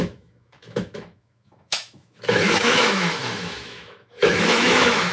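Countertop blender blending a cooked pineapple sauce in two short pulses of about two seconds each, each starting loud and dying away, after a few light clicks and a sharp click just before it starts.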